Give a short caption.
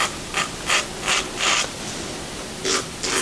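King C Gillette double-edge safety razor scraping through beard stubble in short, faint strokes during a with-the-grain pass.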